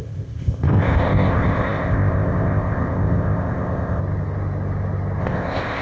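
Street traffic noise with an engine idling steadily beneath it. A sharp click about half a second in, after which the traffic noise is louder. The engine's low note drops out near the end.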